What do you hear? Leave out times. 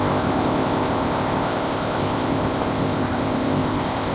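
Fishing boat's engine running steadily as it motors through the surf, a low drone over the rush of breaking waves and bow wash.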